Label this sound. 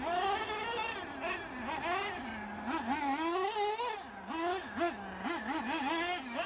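RC car engine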